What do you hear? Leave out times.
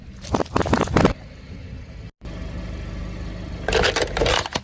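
A car tyre rolling over and crushing objects, with the car's engine running steadily between the crushes.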